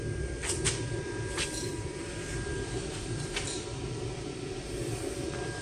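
Steady low machine hum with a faint high whine, broken by a few sharp clicks: two close together about a second in, another shortly after, and one more a little past halfway. The industrial sewing machine stands idle and is not stitching.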